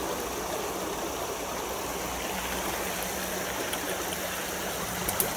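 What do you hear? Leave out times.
Shallow mountain creek rushing steadily over rocks.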